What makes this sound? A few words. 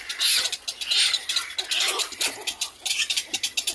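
cormorant chick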